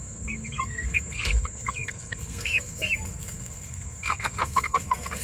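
Young chickens making short high chirping calls, then a fast string of loud clucks about four seconds in: the birds are startled and giving an alarm call.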